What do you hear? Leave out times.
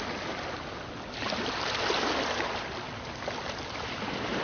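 Ocean surf breaking and washing up the shore.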